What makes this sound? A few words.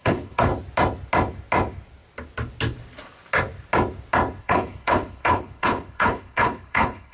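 hammer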